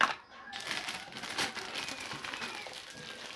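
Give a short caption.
Plastic bubble wrap crinkling and rustling as it is handled and pulled off a packaged item.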